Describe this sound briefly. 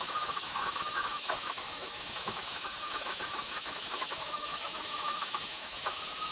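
Angle grinder fitted with a flap disc sanding the cut end of a steel coil spring: a steady grinding hiss with a thin whine.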